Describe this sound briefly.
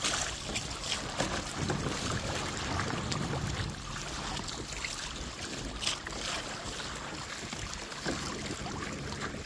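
Wind buffeting the microphone in uneven gusts, with water splashing against the hull of a Hobie sailing kayak on choppy water.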